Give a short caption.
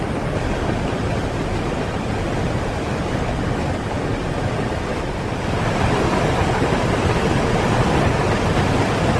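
Steady rushing noise of blast furnace plant machinery, with no distinct tones or knocks.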